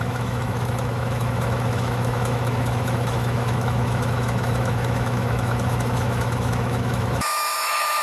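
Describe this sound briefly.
Small metal lathe running, its chuck spinning while a turning tool cuts down a small-diameter rod to make a screw. The sound is steady, broken into three stretches by abrupt cuts.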